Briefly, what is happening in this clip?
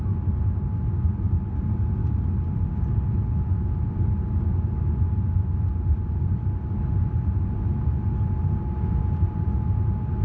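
Cabin sound of a Boeing 787-8 touching down.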